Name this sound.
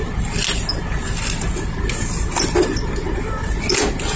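handling noise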